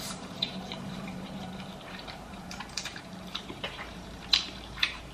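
Close-up eating sounds: soft chewing with small mouth clicks and smacks, and two sharper clicks near the five-second mark, over a low steady hum.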